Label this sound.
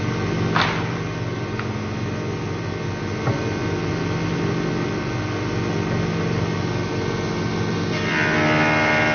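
spindle moulder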